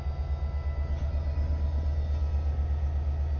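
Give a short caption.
A GM class 64 diesel-electric locomotive idling with a steady low drone.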